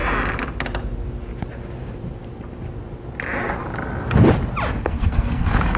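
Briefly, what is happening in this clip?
Rustling and scraping of clothing or handling noise.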